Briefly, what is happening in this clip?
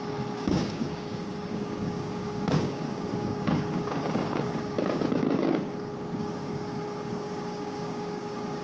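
Aerial firework shells bursting overhead.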